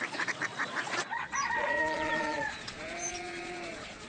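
Chickens clucking in quick pulses, then a rooster crowing in two drawn-out calls a short gap apart.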